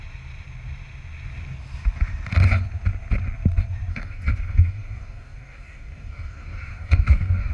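Wind rushing over an action camera's microphone in flight, a steady rumble that swells twice into louder buffeting with short knocks, about one and a half to four and a half seconds in and again near the end.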